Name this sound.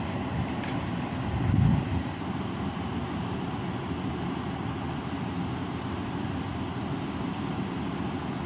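car door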